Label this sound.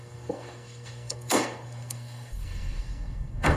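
test chamber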